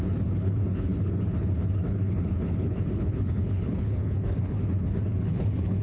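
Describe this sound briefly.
Loud, steady low rumble of a car driving along a road, road and wind noise heard from inside the moving car.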